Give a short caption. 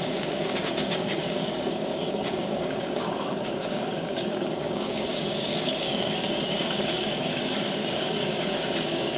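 Steady hiss of saturated steam escaping from a tiny oscillating toy steam engine (Philcraft Penny Engine), with a few faint clicks, as it is turned over by hand; the wet steam, with water carried over or condensing in the cylinder, keeps stopping the engine dead.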